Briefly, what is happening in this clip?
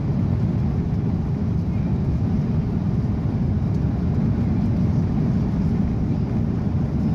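Steady low rumble inside the cabin of an Airbus A330-300 rolling on the ground after landing.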